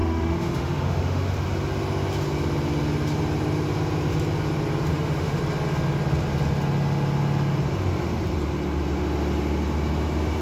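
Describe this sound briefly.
Transbus Trident double-decker bus heard from inside the saloon while under way: diesel engine and driveline running, their whine rising and falling as the bus speeds up and slows.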